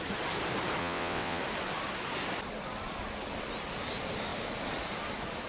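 Small sea waves breaking and washing up the shore of a sandy beach, a steady rush of surf that drops slightly in level about two seconds in.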